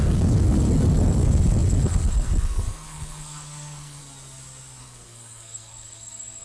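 DYS brushless outrunner motor spinning a propeller at high throttle on a power test bench, with a loud rush of air. About two and a half seconds in it is throttled back and runs slower with a high whine whose pitch slowly falls, then winds down to a stop near the end.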